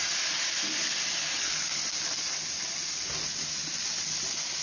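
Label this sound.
frying meat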